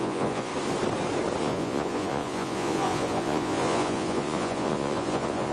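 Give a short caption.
Motorboat under way.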